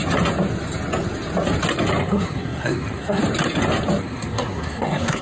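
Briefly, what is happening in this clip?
Massey Ferguson MF 12 square baler running, with its freshly rebuilt plunger and new chains.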